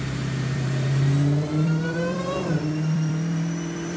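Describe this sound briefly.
Dodge Challenger SRT Hellcat Redeye's supercharged V8 on a chassis dyno.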